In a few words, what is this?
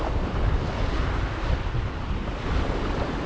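waves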